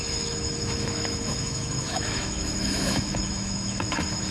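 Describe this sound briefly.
Steady high-pitched insect chirring, with a few scattered knocks.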